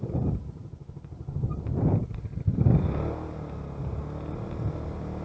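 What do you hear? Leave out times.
A vehicle engine running at low, steady revs.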